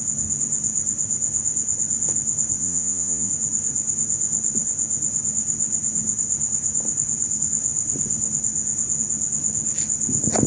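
A steady, high-pitched insect trill, cricket-like, pulsing rapidly and evenly. A few knocks or taps come near the end.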